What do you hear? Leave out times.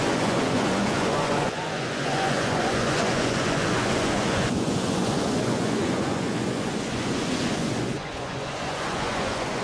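Ocean surf breaking on a beach, a steady rushing wash of waves that shifts abruptly in level a few times.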